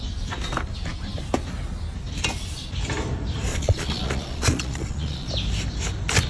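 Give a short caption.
A long-handled hoof-paring blade cutting into a donkey's hoof horn.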